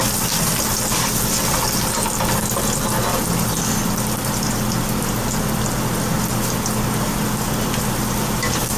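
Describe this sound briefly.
Chopped garlic and cumin seeds sizzling in hot oil in a nonstick pan, browning lightly. A plastic slotted spatula stirs them, scraping and tapping against the pan now and then.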